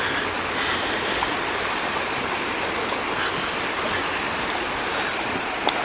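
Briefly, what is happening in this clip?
Shallow, fast-flowing river water rushing steadily.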